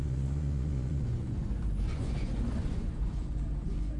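Bus engine and road rumble heard from inside the moving bus. A steady engine drone changes about one and a half seconds in, giving way to a rougher rumble, and a fainter hum comes in near the end.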